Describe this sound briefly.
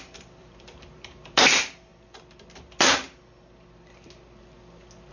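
Bostitch pneumatic staple gun firing staples into wooden bee frame joints: six sharp shots at uneven intervals.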